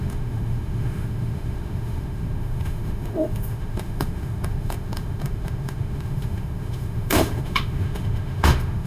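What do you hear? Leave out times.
Rubbery homemade slime being squeezed and worked by hand, giving scattered small clicks and pops.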